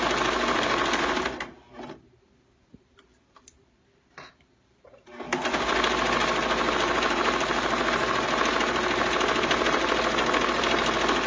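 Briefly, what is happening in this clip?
Domestic sewing machine stitching a seam through towel fabric.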